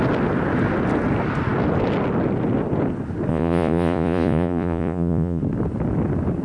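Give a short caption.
Wind buffeting the microphone.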